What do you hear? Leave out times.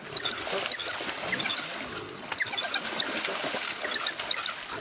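African wild dogs twittering: many short, high-pitched chirping calls in quick, irregular series.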